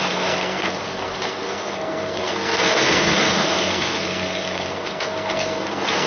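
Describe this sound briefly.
Shark upright vacuum running over carpet, its brushroll head sucking up a scattered mess of debris in back-and-forth passes.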